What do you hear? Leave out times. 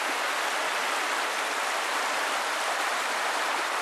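Water running in a stream, a steady, even hiss with no breaks or distinct splashes.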